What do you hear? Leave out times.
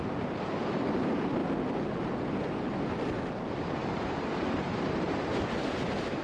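Wind rushing hard over the microphone of a camera held at a moving car's window, mixed with road noise.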